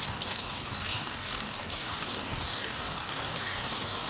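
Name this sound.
frying egg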